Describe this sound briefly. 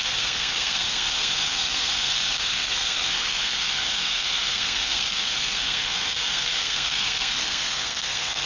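Meat-stuffed green peppers frying filling-side down in oil in a frying pan, the meat searing to brown: a steady sizzle that swells slightly over time.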